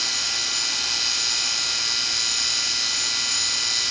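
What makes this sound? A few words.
RC airplane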